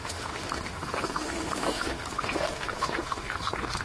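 Small dog lapping water from a bowl: a faint run of quick, irregular wet clicks.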